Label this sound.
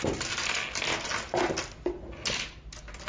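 ceramic dishes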